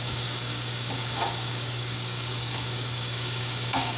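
Duck chops sizzling steadily on the hot grate of an electric indoor smokeless grill, with a short light click near the end as metal tongs turn the meat.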